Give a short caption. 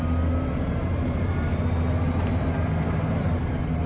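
Volvo B7TL double-decker bus's six-cylinder diesel and ZF Ecomat automatic gearbox heard from on board while the bus is under way: a steady low engine drone, with a whine that rises in pitch as it gathers speed.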